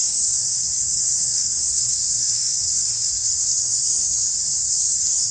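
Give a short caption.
Steady high-pitched insect chorus droning without a break.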